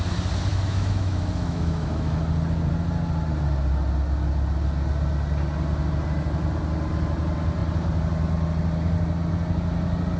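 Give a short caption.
Military truck engine running under load, a steady low drone that steps up and down in pitch several times, over the hiss of tyres ploughing through floodwater.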